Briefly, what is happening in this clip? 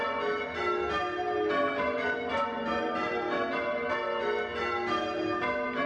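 A ring of six church bells, tenor in A, rung full-circle in change ringing, with a continuous stream of strikes heard from the ringing chamber below. They are a mixed set of bells last tuned in 1924, and they sound harsh and fairly untuneful.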